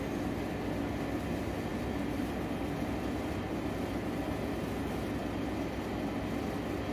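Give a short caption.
Steady, even hum of a window air conditioner running.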